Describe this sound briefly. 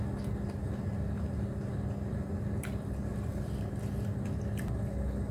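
A steady low hum and rumble with a constant pitched tone, and a few faint clicks on top.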